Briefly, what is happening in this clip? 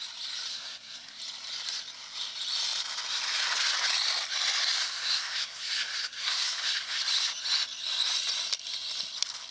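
Team Associated RC18, a 1/18-scale electric RC car, sliding and spinning its tyres on gritty concrete.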